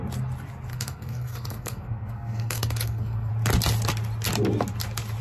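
Plastic shrink-wrap being peeled off an iPhone box by hand: irregular crinkling and crackling, busiest in the second half.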